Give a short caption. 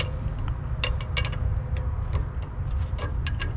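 Scattered, irregular light clicks and ticks of small metal hardware being handled by hand: a nut and ground-wire terminal on the tractor's air intake. A low steady rumble runs underneath.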